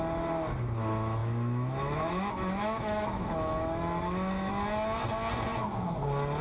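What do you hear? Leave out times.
Nissan S13 drift car's engine heard from inside the cabin, its revs rising and falling over and over as it is driven hard through the course, with tires squealing and skidding.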